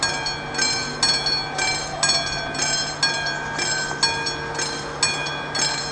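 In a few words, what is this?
crossing bell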